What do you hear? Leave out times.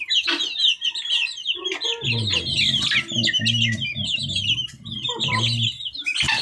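A flock of chickens feeding: chicks peep continuously in a high chorus while hens cluck.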